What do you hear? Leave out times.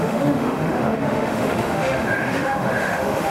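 Jet ski engines running at speed on the water, their pitch rising and falling as the machines race and turn, with indistinct voices mixed in.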